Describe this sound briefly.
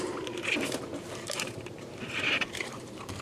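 Guinea pigs moving about and rustling in the hay of their cage, with a few sharp knocks and short high squeaks.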